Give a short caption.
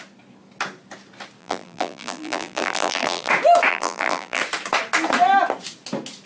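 A small group clapping.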